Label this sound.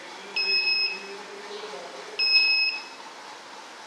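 buzzer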